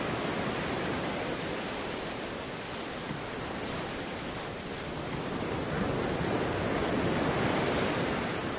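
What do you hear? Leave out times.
Sea surf breaking on a sandy beach.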